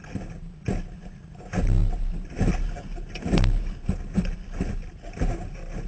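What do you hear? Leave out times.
A Sunfish sailboat under way: a steady low rumble with irregular knocks and slaps of water against the hull, heard muffled through a waterproof camera housing mounted on the boat.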